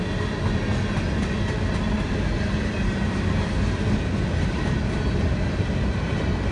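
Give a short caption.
CSX manifest freight train's covered hopper cars rolling past at close range, a steady loud rumble and rattle of steel wheels on the rails. A faint high thin tone wavers above it.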